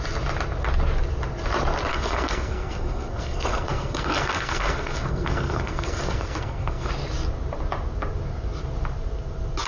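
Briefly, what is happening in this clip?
Tapioca chunks being scooped from a paper carton with a wooden scoop and dropped into a plastic bag.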